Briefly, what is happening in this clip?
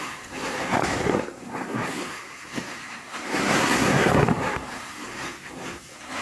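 Soapy HDX sponges being squeezed and squished in thick suds by gloved hands.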